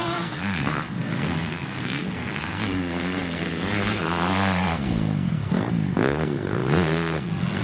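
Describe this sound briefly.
Motocross bikes running on a dirt track, their engines revving up and down as they pass through the corners. Several engines are heard together.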